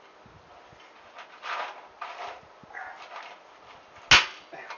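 Allen key working a bolt loose on a motorcycle's chrome exhaust silencer: a few short metallic scrapes, then one sharp metal click about four seconds in, the loudest sound.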